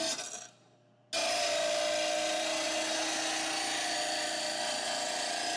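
Bench grinder wheel grinding the edge of a steel lawn mower blade to take out nicks: a steady grinding with a constant whine. The grinding breaks off for about a second near the start, then carries on steadily.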